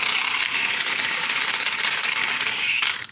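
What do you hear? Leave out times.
Clear plastic parts bag crinkling loudly as it is handled and opened to take out a new bearing snap ring.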